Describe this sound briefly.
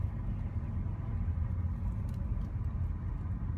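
A car in motion heard from inside its cabin: a steady low rumble of tyres and engine at an even road speed.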